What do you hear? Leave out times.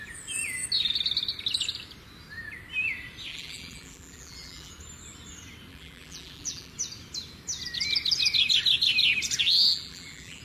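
Songbirds singing.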